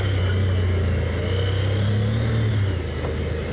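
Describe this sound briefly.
Side-by-side UTV's engine running under throttle as the machine drives a dirt trail.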